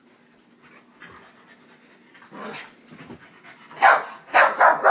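Pug puppies barking during a play-fight: mostly quiet at first, then a quick run of four or five short, loud barks in the last second or so.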